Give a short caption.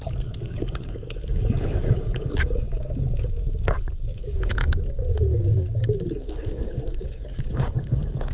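Underwater sound heard through a camera housing: a steady low rumble of water moving against it.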